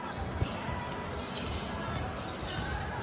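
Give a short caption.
Basketball being dribbled on a hardwood court, faint under the murmur of a gym crowd and distant voices.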